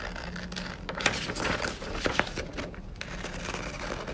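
Scissors cutting paper: irregular short snips, with the sheet rustling as it is turned through the cut.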